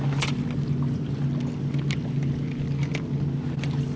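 Steady hum of a bass boat's electric trolling motor, with a few sharp clicks, the loudest about half a second in and at the end.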